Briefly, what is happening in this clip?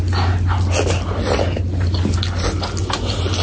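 Close-miked eating of curry and rice by hand: wet chewing with frequent crunchy bites and clicks.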